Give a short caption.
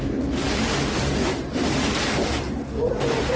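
Rustling and handling of small plastic-packaged toys as they are gathered up.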